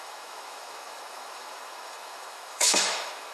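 A crossbow fired once about two and a half seconds in: a sharp snap of the string and limbs as the bolt is released, dying away quickly.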